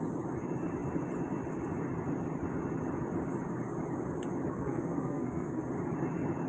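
Steady cabin noise of an airliner in flight on descent: jet engines and rushing air heard from inside the cabin.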